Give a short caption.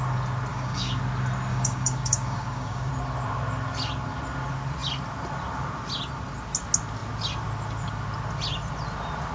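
European robin and Spanish sparrow calling.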